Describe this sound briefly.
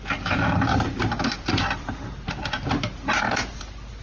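Scattered plastic clicks and taps with a few brief rustles, irregularly spaced: hands handling the computer and plugging in its new video cable.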